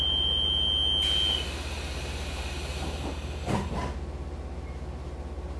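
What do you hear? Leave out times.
Inside a standing EMU700 electric train: a steady low electrical hum.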